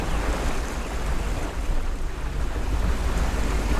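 Wind buffeting the microphone over the steady low rumble of a boat's engine, pushing the boat along slowly.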